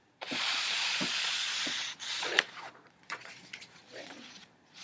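A paper card being handled and slid off a carpet: a scraping rustle for about a second and a half, then several shorter rustles.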